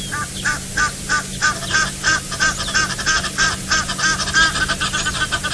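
Egyptian goose honking in a rapid, even run of harsh calls, about three a second.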